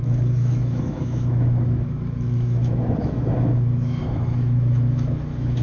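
Steady low hum of road traffic crossing the concrete bridge overhead, swelling and easing slightly. Brief scraping and handling noises come near the start and again around the middle.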